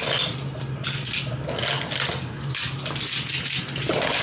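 Makeup brushes and small hard cosmetic containers clicking and clinking against each other, several times a second, as they are rummaged through.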